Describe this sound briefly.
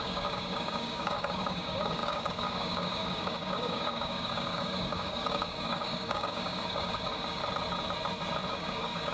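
Steady mechanical running noise of the A1 Pacific steam locomotive 60163 Tornado, heard from its footplate.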